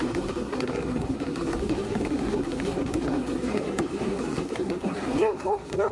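Camera-mounted RC car driving over dirt and dry leaves, its motor and wheels making a steady low rumble, with dogs chasing it and a few short barks near the end.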